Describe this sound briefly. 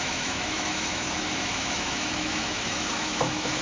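Sawmill machinery running with a steady noise and hum, while a hammer knocks steel dogs into a large log on a band-saw carriage, sharp strikes at irregular intervals.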